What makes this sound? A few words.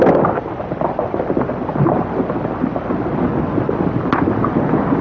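horse hooves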